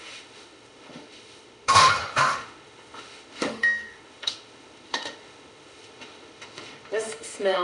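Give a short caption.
Kitchen clatter of canning preparation: glass mason jars clinking as they are set down on the counter, the lid of a stainless steel pot clanking, and a spoon knocking in the pot.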